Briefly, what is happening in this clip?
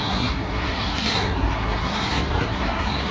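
Gulls calling again and again, short arching cries, over a steady low rumble of background noise.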